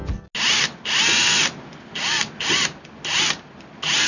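Electric drill run in six short trigger bursts, each a whine that rises and falls, spinning a brass cleaning rod and polishing mop inside a 12-gauge pump shotgun's chamber to polish out a sticky chamber.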